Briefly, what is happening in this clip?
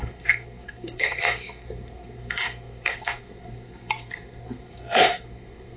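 Scattered light plastic clicks and taps from handling a Canon EOS 800D (Rebel T7i) DSLR as its flip-out screen is swung round and folded back against the body.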